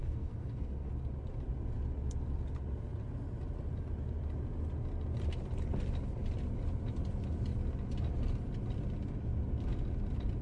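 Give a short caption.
Car interior road noise while driving: a steady low rumble of engine and tyres.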